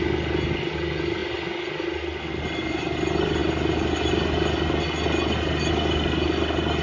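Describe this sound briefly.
Truck-mounted borewell drilling rig running while it drills.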